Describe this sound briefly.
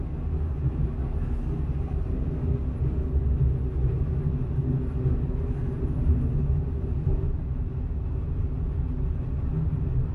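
Prague tram running along its track, heard from on board: a steady low rumble of wheels on rail and running gear.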